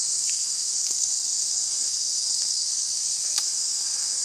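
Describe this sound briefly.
Steady high-pitched chorus of insects, with a few faint scattered rustles and clicks.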